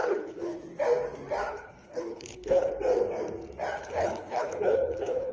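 Dog barking over and over, about two barks a second.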